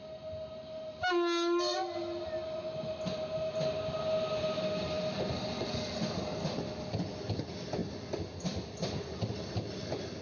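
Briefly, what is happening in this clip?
PKP Intercity ED160 (Stadler FLIRT) electric multiple unit coming through the station.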